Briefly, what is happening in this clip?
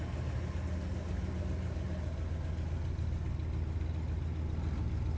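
Car engines running at low speed as a line of show cars drives slowly past one after another.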